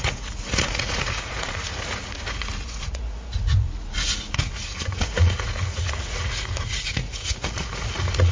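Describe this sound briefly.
Powdery pressed oxichalk blocks being crushed and crumbled by hand: a steady run of crunches, crackles and scrapes with many small sharp snaps.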